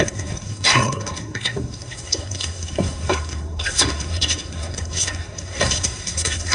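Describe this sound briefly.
New brake pads and their metal clips being pushed and tapped into the caliper bracket: a run of scattered metallic clicks.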